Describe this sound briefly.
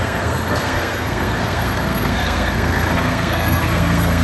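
Street traffic.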